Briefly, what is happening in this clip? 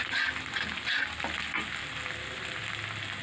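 An egg frying and sizzling in hot oil in a wok while a spatula stirs and scrapes it into scrambled egg.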